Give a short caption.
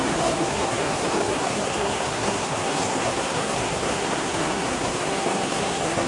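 Steady rush of a shallow river running over rocks.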